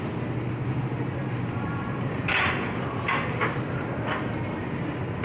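Shopping cart rolling across a store floor: a steady low rumble from the wheels, with a few short rattles of the wire basket about halfway through and near the end.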